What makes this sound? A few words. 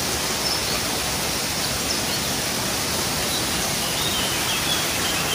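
ambience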